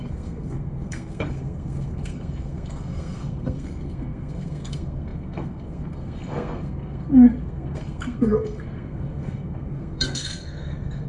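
People eating with their hands from plates: small clicks and wet mouth sounds of mixing rice and chewing, with a few short hums of enjoyment, the loudest about two thirds of the way through. Near the end a glass clinks as it is picked up.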